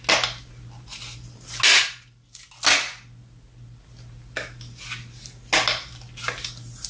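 Folding skeleton brace on a CZ Scorpion EVO being swung and snapped into its locked positions: a series of sharp, separate clacks, the loudest about one and a half seconds in.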